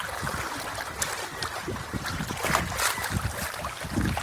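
Wind buffeting the microphone in uneven low gusts, with water lapping and splashing around waders in shallow bay water.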